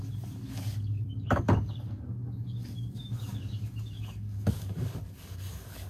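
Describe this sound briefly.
Outdoor background with a steady low hum, faint bird chirps, and a few sharp knocks.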